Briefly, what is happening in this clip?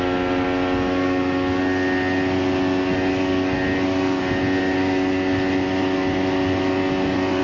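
Twin outboard motors on a rigid inflatable boat running steadily at planing speed, around 33 mph, a constant engine drone.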